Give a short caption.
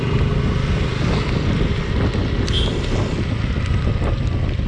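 Suzuki Gixxer 150 motorcycle's single-cylinder engine running steadily on the move, with wind rushing over the microphone; it cuts in suddenly a moment in.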